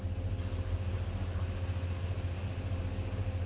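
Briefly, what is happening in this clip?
Cat 390F L excavator's diesel engine working steadily under load, heard from inside the cab.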